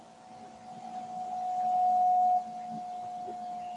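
A faint, steady tone that swells, then drops back suddenly about two and a half seconds in and carries on more quietly.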